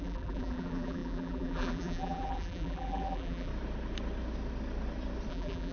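Mercedes-Benz Citaro facelift city bus idling at a stop with a steady low engine rumble. About two seconds in come two short, evenly pitched beeps, just after a brief burst of noise.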